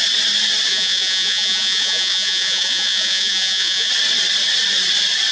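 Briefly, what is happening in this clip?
Insect chorus in forest: a steady, unbroken high-pitched drone.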